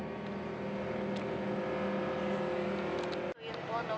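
Steady drone of a coach bus on the move, heard inside the cabin. It cuts off abruptly about three and a half seconds in.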